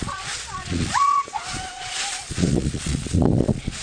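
Children's high-pitched wordless shouts and squeals as a plastic sled starts down a grassy slope, followed by a rough rustling scrape of the sled sliding over grass and dry leaves near the end.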